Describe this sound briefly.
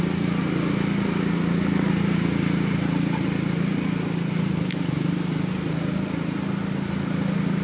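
Steady low drone of a distant motor.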